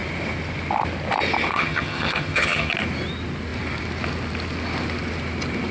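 Several sharp plastic clicks and short rustles between about a half and two and a half seconds in, from the snap-on lid of a small plastic food tub being pulled off and set down on dry leaves.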